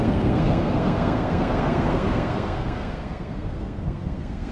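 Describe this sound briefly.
Ocean surf breaking and washing up a sand beach in choppy water, the rush swelling and easing with each wave, with wind buffeting the microphone.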